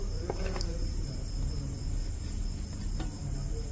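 A few faint clicks of a steel plate against a steel vessel as ground spice powder is tipped in, over a steady high-pitched drone.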